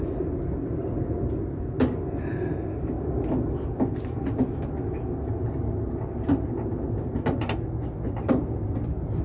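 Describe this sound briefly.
Scattered clicks, taps and light knocks of a hand groping inside a 2002 Toyota Tacoma's door cavity for the outer door handle's linkage rod, over a steady low rumble.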